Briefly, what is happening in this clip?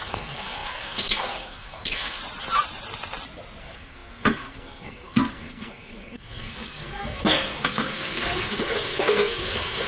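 Mushrooms and brinjal frying in an iron wok, a metal spatula scraping and clanking against the pan with sharp knocks, over a steady sizzle.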